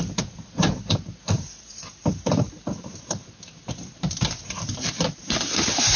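Scattered light clicks and knocks of handling as an OBD-II code reader's cable is plugged into a car's diagnostic port, with a soft rush of noise near the end.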